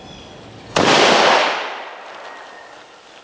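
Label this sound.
rifle shot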